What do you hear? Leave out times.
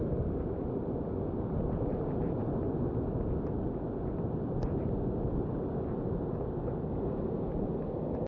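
Water rushing and churning over a small rock waterfall in a rain-swollen forest stream, heard close up as a steady, deep rushing.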